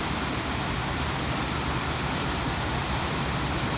Soundscapes > Nature
STORM-Samsung Galaxy Smartphone, CU Rainshower, Thunder Rumble, Then Booms Nicholas Judy TDC
A rainshower with thunder rumbles, then one thunder boom.
rainshower, thunder, boom, rumble